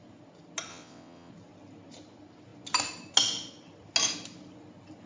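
Glass and ceramic dishes clinking as they are handled, about five sharp knocks with a brief ring, the loudest two about three and four seconds in.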